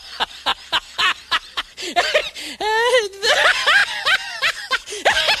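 High-pitched laughter in quick short bursts, about three a second, with a longer wavering cry about two and a half seconds in, then more bursts of laughing.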